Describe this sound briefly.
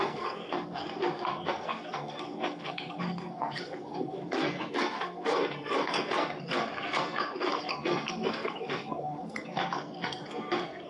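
Close-miked eating of braised chicken and glass noodles: wet chewing with many short clicks of chopsticks against the dishes.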